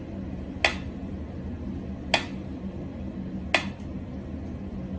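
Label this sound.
metronome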